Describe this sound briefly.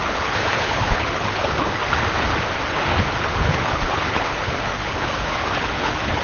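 Steady rushing outdoor noise of wind on the camcorder microphone, with a low uneven rumble and no distinct events.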